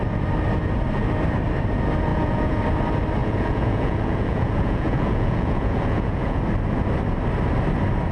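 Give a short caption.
An ATV engine running steadily at cruising speed along with a constant rush of tyres on gravel, heard close up from the moving quad.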